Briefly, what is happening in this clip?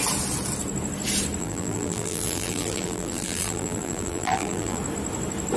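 Plastic measuring spoon scooping sugar from a plastic bowl and tipping it into milk in an aluminium pan: a series of soft scrapes and rustles.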